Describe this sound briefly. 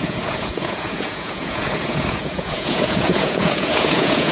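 Snowboard sliding and scraping over snow, with wind buffeting the phone's microphone.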